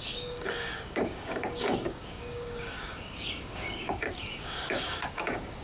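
Scattered sharp metal clicks and clinks from a ratchet wrench and socket being worked on the bolt through a side-post battery's cable terminal, coming irregularly and more often in the second half.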